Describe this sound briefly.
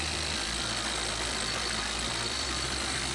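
Cordless drill running steadily, spinning a long mixing paddle in a water cooler while water from a large plastic jug pours in: a loud, even whir with a splashing hiss.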